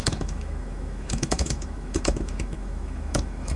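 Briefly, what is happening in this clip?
Typing on a computer keyboard.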